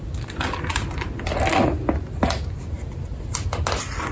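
Hardcover picture book being opened and its pages turned by hand: faint paper and cover rustling with a few light clicks.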